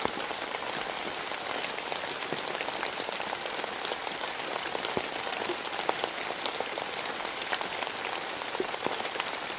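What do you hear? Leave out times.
Steady rain falling: an even hiss dotted with the small ticks of single drops.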